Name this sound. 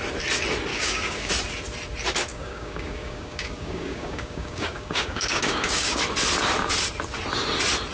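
spray can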